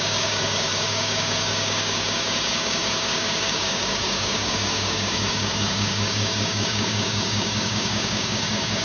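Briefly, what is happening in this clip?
Hilti core drill running steadily as its core bit cuts through a masonry wall: a continuous motor hum and whine with a slight pulsing, no pauses.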